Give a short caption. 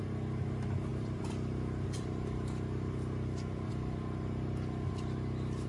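Pressure washer running in spells.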